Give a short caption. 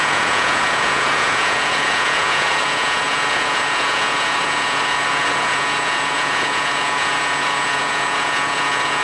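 Onboard audio of an Easystar FPV model plane in flight: its electric pusher motor and propeller run steadily, a constant whine of several steady tones over a dense hiss.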